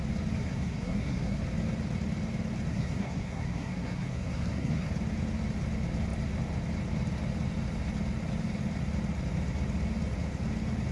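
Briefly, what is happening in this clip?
Vehicle engine idling: a steady low rumble that does not change.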